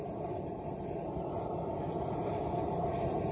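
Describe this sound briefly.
Twin model jet turbines of a BVM F-18 radio-controlled jet running: a thin high whine rising slowly in pitch over a steady rushing exhaust that grows gradually louder as the engines spool up.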